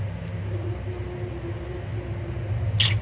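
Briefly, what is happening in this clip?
Eurasian blackbird giving its rattling alarm call.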